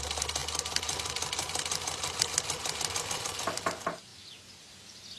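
Sewing machine running at speed and stitching, a fast run of needle clicks over a low motor hum. A few louder clicks come before it stops about four seconds in.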